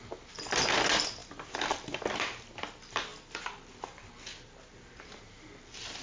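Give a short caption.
Brown paper grocery bag crinkling and rustling in irregular bursts as a cat paws and scrambles at it.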